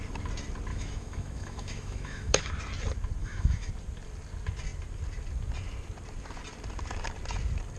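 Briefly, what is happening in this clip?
Bicycle ride heard from a bike-mounted camera: wind rushing over the microphone and tyre noise on asphalt, with scattered clicks and rattles.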